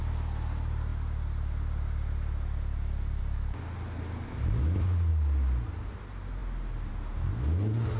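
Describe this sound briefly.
A Honda Civic Type R's 2-litre VTEC turbocharged four-cylinder engine is heard through its tri-exit exhaust.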